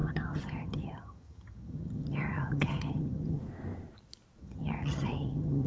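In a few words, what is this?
whispering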